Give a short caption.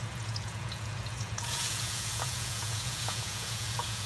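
Butter stirred with a wooden spoon in a stainless steel frying pan, over a low steady hum.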